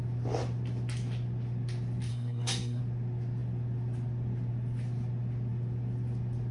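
Steady low electrical or fan hum in a small room, with a few faint brief rustles and clicks in the first three seconds.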